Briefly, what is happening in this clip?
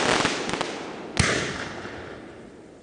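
Great Grizzly Bombardier 500-gram firework cake firing aerial shells.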